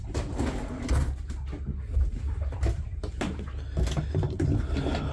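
A few knocks and clunks from someone moving about inside a sailboat's cabin, the loudest about half a second in, over a low rumble of handling noise.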